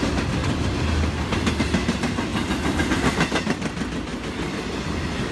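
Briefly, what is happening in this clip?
Intermodal freight train rolling past at close range: a steady rumble, with wheels clicking over the rail joints.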